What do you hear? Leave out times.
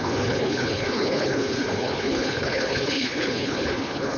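Dyson Airblade hand dryer winding down with a falling whine as its air jet cuts off.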